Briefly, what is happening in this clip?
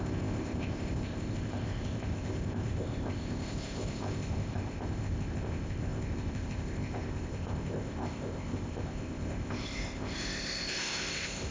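Double-deck passenger coaches rolling slowly into a station, wheels rumbling and knocking over the rails.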